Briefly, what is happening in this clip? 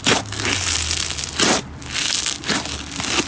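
Green snow fizz slime packed with fake snow, kneaded, pressed and stretched by hand, giving crisp crunching, sizzling crackles and scattered pops.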